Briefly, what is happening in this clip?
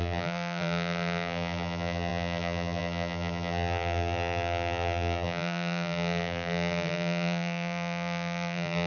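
Two-stroke chainsaw at full throttle ripping lengthwise through a large pine log in a chainsaw mill. Its engine pitch sags and recovers several times under the load. The operator finds the chain too dull for this cut.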